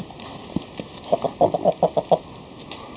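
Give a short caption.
Rooster clucking in quick runs of short calls.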